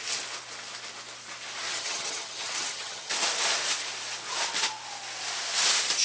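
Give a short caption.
Clear plastic poly bag crinkling and rustling as a hockey jersey is pulled out of it, in several bursts.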